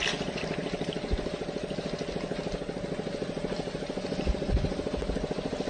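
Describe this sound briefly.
An engine running steadily with a fast, even throb, with a few brief splashes of a hooked fish at the surface.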